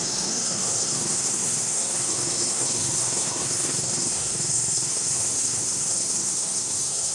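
A steady, high-pitched insect chorus that holds an even drone throughout.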